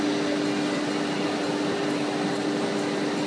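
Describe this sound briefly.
CNC wood router running with its 9 kW HSD air-cooled spindle: a steady hum with two held tones over a constant hiss, as the gantry moves the spindle head over the table.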